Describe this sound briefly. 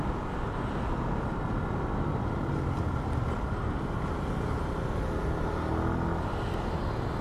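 Zontes motorcycle being ridden on the road, its engine running steadily under a dense rush of wind and road noise on the microphone.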